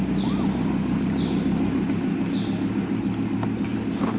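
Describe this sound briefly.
Outdoor insect ambience: a steady high insect drone.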